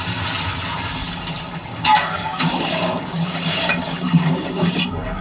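Water poured from a metal bowl into a large metal cooking pot, splashing and filling, with a louder splash about two seconds in.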